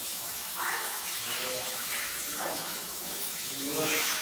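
Steady hiss with three short louder wet rushes, about a second, two and a half and four seconds in, as fat and membrane are pulled from a hanging goat carcass by hand.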